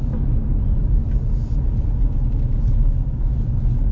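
Car driving along a highway: a steady low rumble of road and engine noise.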